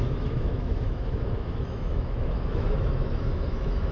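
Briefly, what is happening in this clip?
Wind buffeting the microphone of a moving camera, a steady low rumble mixed with road noise.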